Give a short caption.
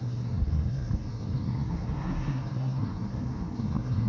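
A steady low engine rumble from a motor vehicle.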